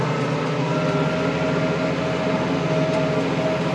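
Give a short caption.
New Holland 6090 tractor's diesel engine running steadily at about 1500 rpm under ploughing load, heard from inside the cab.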